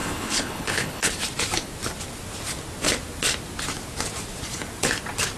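Tarot deck being shuffled by hand: a quiet string of short, irregular card snaps and slides.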